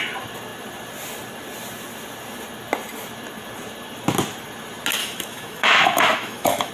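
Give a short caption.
Sharp clicks and knocks of a drinking glass and a plastic container being handled over a plastic mixing bowl while semolina is measured out: a few scattered knocks.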